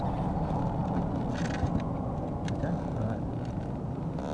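A vehicle's engine and road noise slowly fading away, with a few light clicks.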